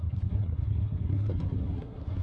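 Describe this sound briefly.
Boat motor running under way.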